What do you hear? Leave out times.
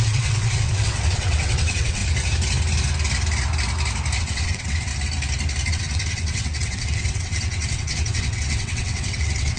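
Chevy Nova engine on a new Quick Fuel Brawler carburetor, idling steadily as it warms up. Its ignition timing is not yet set, so it does not run as smoothly as it should.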